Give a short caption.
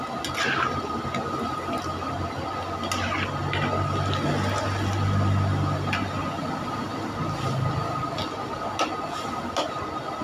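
Chicken pieces deep-frying in a large aluminium wok of hot oil, sizzling and bubbling steadily, with occasional sharp clinks and scrapes of a metal spatula against the pan.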